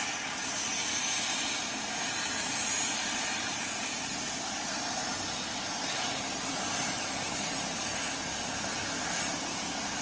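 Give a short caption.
Air-rescue helicopter running steadily on the helipad, its turbines and rotor heard from a distance.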